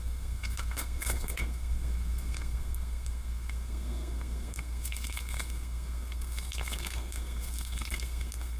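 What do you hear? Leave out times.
Close-miked ASMR eating sounds: scattered soft clicks and food handling.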